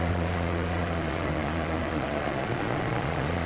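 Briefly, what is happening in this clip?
Kubota BX2200 compact tractor's three-cylinder diesel engine running steadily.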